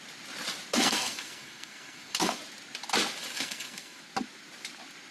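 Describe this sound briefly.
Green bamboo stalks being chopped.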